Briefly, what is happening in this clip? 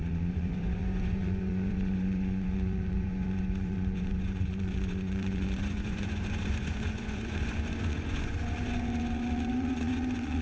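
Lotus Elise engine pulling under load on track, heard from inside the open cockpit over heavy wind and road noise.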